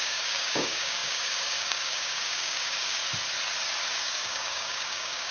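Cubed pork sizzling in hot oil in a stainless steel pot, a steady hiss, with the wooden spatula knocking on the pot about half a second in and more faintly a few seconds later as the meat is stirred.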